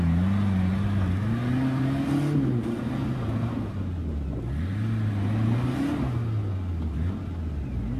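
A small 4x4 off-roader's engine revving up and down over and over as it works under load through a deep muddy rut, the revs climbing for a second or two, then falling away, about three times.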